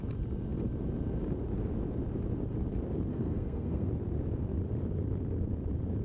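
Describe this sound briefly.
Electric motor and propeller of a Synchronus Goat ultralight powering up for takeoff.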